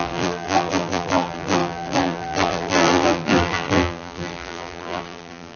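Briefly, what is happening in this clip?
Inkjet desktop printer printing a page.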